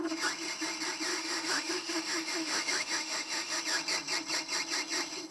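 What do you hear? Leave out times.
High-speed-steel tool bit cutting a spinning brass bar on a homemade mini lathe: a steady tone with a fast pulsing rattle over it, the sign of the tool chattering a bit.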